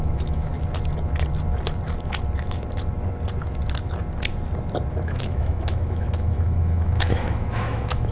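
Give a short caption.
Close-miked chewing of hand-eaten rice and curry, with many small mouth clicks and smacks.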